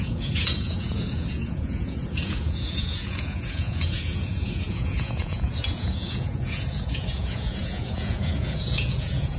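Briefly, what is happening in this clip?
The hobby servo motors of an eight-servo biped robot whirring and buzzing as it walks, with its foot plates clicking and scuffing on a hard stone floor at irregular intervals.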